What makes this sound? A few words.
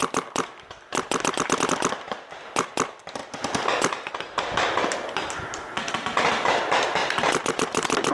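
paintball marker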